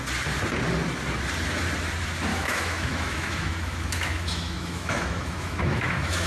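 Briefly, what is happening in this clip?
Plastic fruit crates being handled and stacked, giving scattered sharp knocks and clatter over a steady low hum.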